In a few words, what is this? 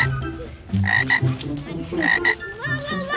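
frog croak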